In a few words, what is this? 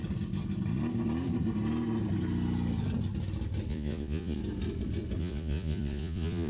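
car engine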